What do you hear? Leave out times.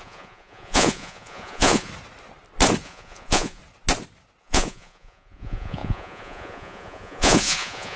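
Rifle fired one shot at a time, about fifteen shots in all, each a sharp crack with a short echoing tail.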